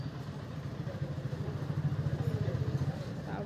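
An engine running steadily at idle, a low hum with a fast, even pulse, with faint voices in the background.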